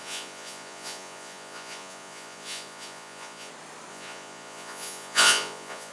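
Light clicks and soft scrapes of metal tongs picking up thin frozen ice cream sheets. About four and a half seconds in, a sharp metallic clatter with a brief ring as the tongs are set down on the steel cold plate.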